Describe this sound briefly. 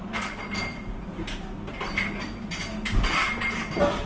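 Scattered knocks and clattering on a hard floor.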